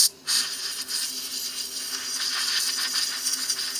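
Can of compressed-air duster spraying through its straw into a rotted hole in a wooden door frame, blowing out loose wood dust. A short blast comes first, then after a brief pause a long, steady hiss of almost four seconds that cuts off suddenly.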